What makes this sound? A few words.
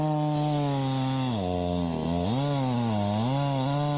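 chainsaw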